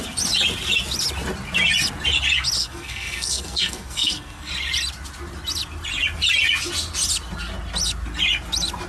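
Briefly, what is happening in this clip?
A pair of budgerigars chattering in many short, quick chirps that keep coming throughout.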